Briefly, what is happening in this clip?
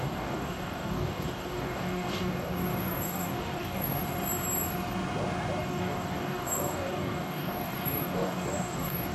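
Steady outdoor background noise with a constant mechanical hum and traffic noise, and faint voices talking now and then.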